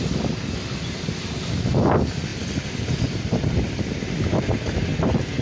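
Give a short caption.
Passenger coaches rolling out of a station, steel wheels rumbling and clattering over rail joints and points.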